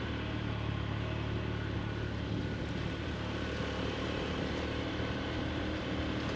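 Honda CB150 single-cylinder motorcycle engine running at a steady cruising speed, heard from the rider's seat with wind noise over it. It cuts in suddenly a fraction of half a second in.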